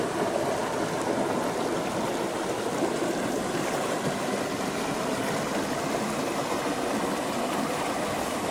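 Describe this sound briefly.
Shallow rocky river rushing and splashing over boulders in a small cascade: a steady, even rush of water.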